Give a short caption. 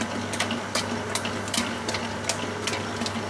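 Spiral dough mixer kneading brioche dough.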